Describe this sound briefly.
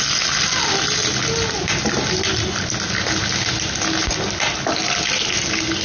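Katla fish heads sizzling steadily in hot mustard oil in a kadai, with scattered clicks and scrapes of a spatula as the heads are broken up in the pan.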